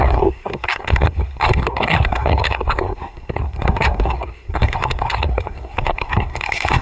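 Rapid, irregular knocks and thumps over a low rumble, the sound of a camera being jostled and bumped about on a fishing boat's deck; it stops abruptly.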